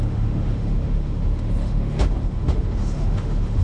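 Minibus engine running steadily, a low rumble heard inside the passenger cabin, with one sharp click about two seconds in.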